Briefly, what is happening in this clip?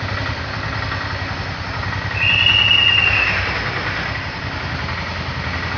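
Steady street traffic noise.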